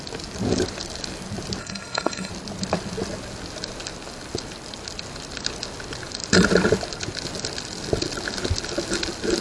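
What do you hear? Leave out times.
Underwater sound picked up by a diving camera: faint water movement and scattered small ticks.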